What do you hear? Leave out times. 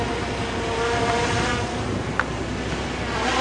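Steady low hum of a cruise ship under way.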